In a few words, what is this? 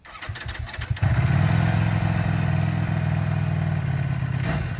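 motorcycle engine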